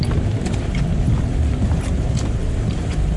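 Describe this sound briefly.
Wind buffeting the microphone in a low, uneven rumble.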